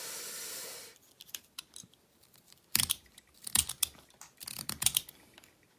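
Box cutter blade whittling a small block of soft wood into a lure body: one steady scraping cut lasting about a second, then a series of short, crisp slicing scrapes and clicks as shavings come off.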